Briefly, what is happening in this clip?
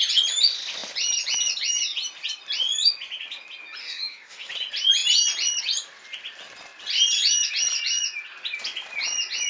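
Several caged goldfinches and canaries singing at once, an unbroken tangle of rapid trills and repeated chirping phrases.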